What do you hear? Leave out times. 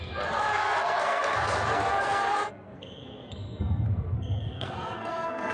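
Badminton rally on a wooden indoor court in a large echoing hall: sharp racket hits on the shuttlecock, short high squeaks of shoes on the floor, and footfalls.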